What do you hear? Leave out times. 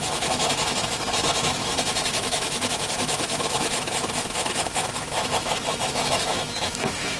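Pencil scratching on paper in continuous shading strokes, faint.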